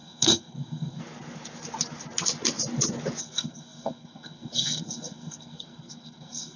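Scattered light clicks and soft rustles of small objects being handled at a desk, with one sharper click about half a second in.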